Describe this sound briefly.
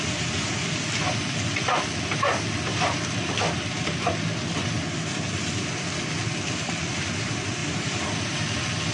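Fried rice sizzling steadily in a frying pan over a gas burner while a wooden spatula stirs and turns it. Scattered clusters of knocks and scrapes of the spatula against the pan.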